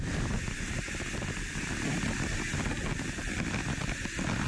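Loud, steady rush of water pouring over a dam spillway and running past the wader, mixed with wind buffeting the microphone.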